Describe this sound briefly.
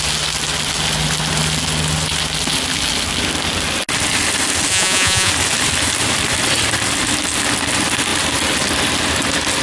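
Food sizzling and frying over a fire: a dense, steady hiss full of small pops and crackles.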